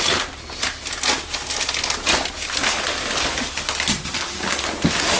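Pink paper-faced fiberglass insulation being pulled off its roll and torn apart by hand: irregular rustling and crinkling of the paper facing and batt, with a few sharper crackles.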